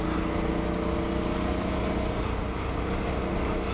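Suzuki V-Strom 650's V-twin engine, fitted with a Delkevic exhaust, running at a steady, even throttle under a hiss of wind and road noise as the bike is ridden.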